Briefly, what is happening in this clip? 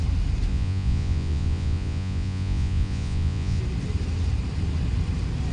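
Steady low rumble of cabin noise inside a four-engine Airbus A380 as it taxis, its engines and airframe heard from the passenger seat.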